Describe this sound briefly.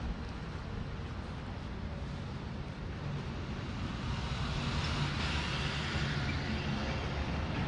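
City street traffic: a steady rumble of cars running past on the road.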